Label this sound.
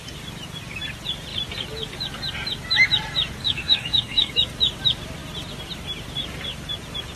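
poultry chicks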